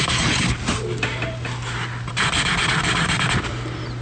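Rapid back-and-forth scribbling, writing being scratched out. It comes in two bouts, one in the first second and another from about two and a half to three and a half seconds in.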